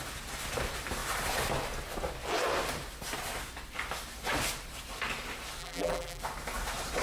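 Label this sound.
urination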